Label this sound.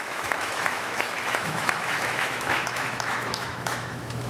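applause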